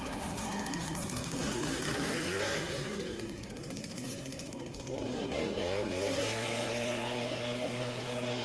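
Small engine of a petrol-powered mister revving up and dropping back, then revving up again about halfway through and holding a steady high speed as it blows insecticide mist.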